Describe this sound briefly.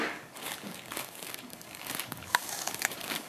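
Plastic food packaging being handled and crinkled at a kitchen counter, in faint irregular crackles and rustles.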